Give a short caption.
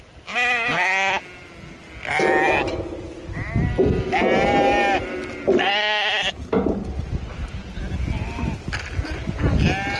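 Zwartbles sheep bleating repeatedly, several voices overlapping, each call quavering in pitch, as the flock crowds round a feed trough expecting to be fed.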